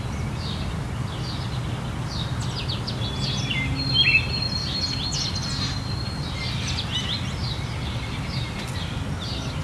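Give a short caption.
Outdoor ambience: songbirds chirping and calling throughout over a steady low background hum.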